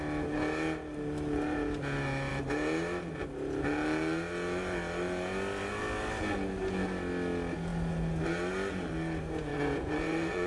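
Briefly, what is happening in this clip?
Car engine heard from inside the cabin, its revs rising and falling repeatedly as the car accelerates and slows on an autocross course.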